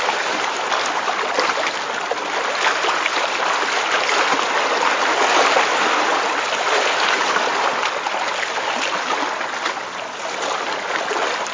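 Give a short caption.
Steady rushing noise of running water, rising and falling gently in level.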